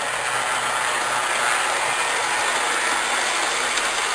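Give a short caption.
Model railway train running along the track: a steady rolling rumble of wheels on rail with a low motor hum.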